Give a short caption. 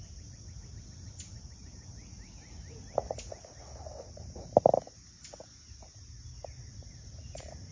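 Night-time woods ambience: a steady high insect chorus over a low rumble.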